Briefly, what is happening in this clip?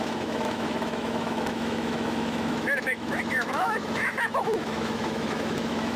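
John Deere 650 compact diesel tractor running steadily under load while pulling a bush hog rotary cutter through heavy overgrowth.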